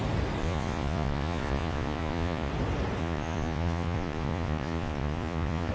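Steady low rumble of road traffic with a hiss over it, even throughout.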